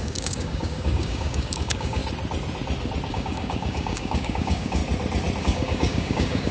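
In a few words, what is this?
engine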